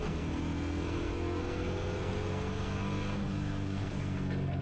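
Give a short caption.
Carbureted pushrod small-block V8 of a Fox-body Mustang drag car, heard from inside the cabin, accelerating through the gears.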